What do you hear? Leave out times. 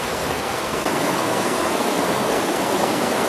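Whitewater river rapids rushing over boulders.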